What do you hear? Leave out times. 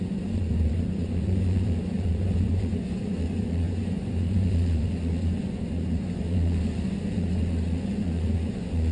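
Steady low drone of a 1998 Sea Ray 330 Sundancer's inboard engines holding cruising speed, heard from the bow, with an uneven rumble underneath.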